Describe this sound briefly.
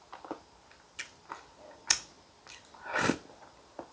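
Close-miked mouth sounds of chewing soft sweet potato and creamy soup: scattered wet smacks and clicks.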